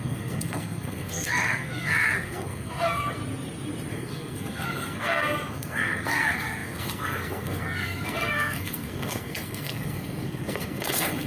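A bird calling in short repeated calls, in two spells, over faint background noise, with a sharp knock near the end.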